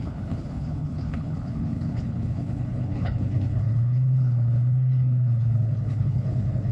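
Lamborghini Gallardo's V10 running steadily at low revs as the car creeps forward, getting louder about halfway through.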